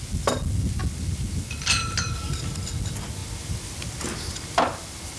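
Steady low rumble and crackle on an outdoor microphone, with a few sharp clicks and a brief ringing tone about two seconds in.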